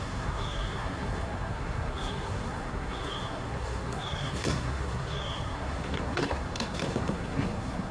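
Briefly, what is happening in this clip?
Grass-catcher bag being fitted back onto a Troy-Bilt TB360 walk-behind mower.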